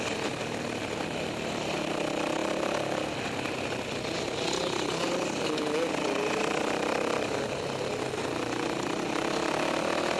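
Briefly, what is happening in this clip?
Dirt bike engines racing close together: the rider's own bike revs repeatedly climbing through the gears and dropping off into corners, with the leading bike just ahead.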